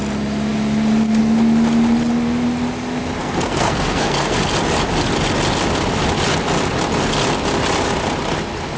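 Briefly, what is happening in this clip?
Car engine running, heard from inside the cabin while driving on a dirt road.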